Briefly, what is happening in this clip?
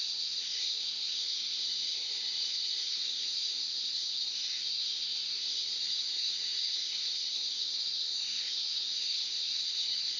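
Tropical rainforest insect chorus: a steady high-pitched drone.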